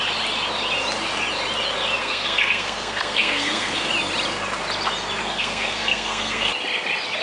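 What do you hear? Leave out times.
Many small birds chirping and singing at once, a faint, busy chorus of short calls.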